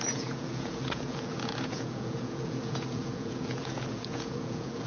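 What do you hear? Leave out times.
Two small dogs scuffling at play on carpet: scattered light clicks and rustles.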